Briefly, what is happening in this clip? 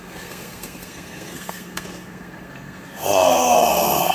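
Steady low hum in the cabin of a 2002 BMW 325Ci with its inline-six engine idling.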